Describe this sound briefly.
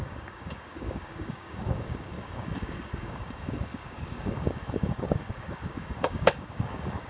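Handling noise from a wooden Mini Plus beehive being worked, with wind buffeting the microphone: irregular rumbling and knocks, with a few sharp clicks of wood on wood.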